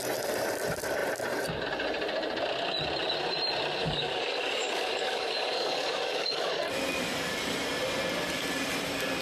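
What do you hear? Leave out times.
Radio-controlled model road roller rolling over loose grit, a steady rasping crunch with small clicks.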